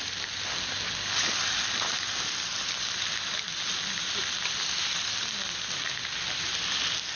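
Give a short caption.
Raw pork slices sizzling steadily on a hot flat griddle, a dense hiss with fine spitting crackles as more pieces go down.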